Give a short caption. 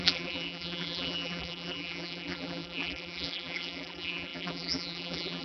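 Hummingbirds at a feeder giving many short, high chirps and quick squeaky notes, overlapping throughout.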